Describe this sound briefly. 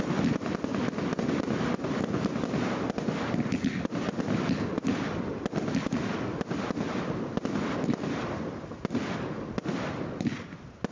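Class 2 consumer New Year's fireworks, with aerial shells bursting over ground fountains.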